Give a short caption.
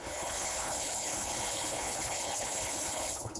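Bathroom sink tap running.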